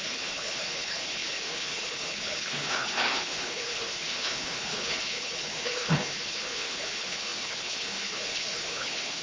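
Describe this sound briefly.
Thin stream from a washbasin faucet running steadily into the sink and down the drain, with a few brief knocks.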